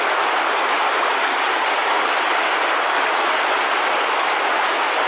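Steady, even rush of a clear mountain river flowing.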